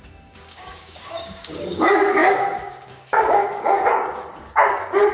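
Dogs, a golden retriever and a Great Pyrenees, barking in three loud bouts starting about two seconds in: alarm barking at a person in an inflatable triceratops costume outside the glass.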